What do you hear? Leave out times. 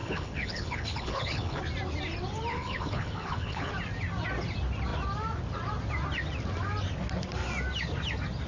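A small flock of chickens clucking and calling, with many short high chirps and rising calls overlapping.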